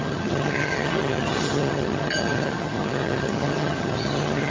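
A single bright, ringing clink about two seconds in, as the glass bowl of breadcrumbs and oats is struck while a hand coats a marinated chicken drumstick. A steady low hum runs underneath.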